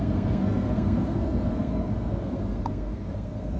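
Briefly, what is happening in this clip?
Cabin noise inside a Boeing 737-800 rolling along the ground, its CFM56-7B engines running near idle.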